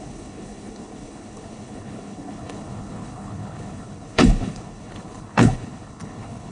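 Two shotgun shots a little over a second apart, each a sharp report with a short tail.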